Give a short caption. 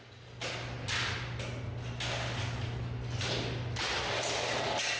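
Repeated sledgehammer blows smashing a plastic printer on a wooden stump.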